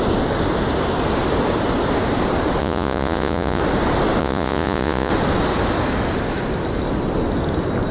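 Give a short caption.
Steady rush of waves breaking and washing up the beach, with wind rumbling on the microphone.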